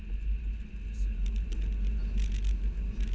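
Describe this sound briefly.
Cockpit noise of an Airbus A320neo rolling out on the runway just after touchdown: a heavy, steady low rumble with a constant hum, and scattered sharp clicks and rattles through it.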